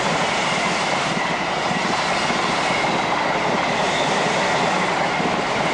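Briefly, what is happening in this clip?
Passing trains rushing by at speed on an electrified main line.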